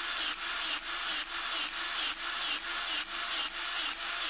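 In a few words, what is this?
grease gun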